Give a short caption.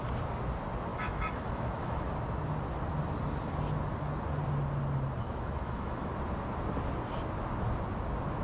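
City street traffic.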